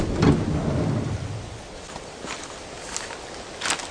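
Handling noise from a camera tripod being carried and set up, with footsteps on the road: a knock at the start, about two seconds of rubbing and rustling, then a few light clicks.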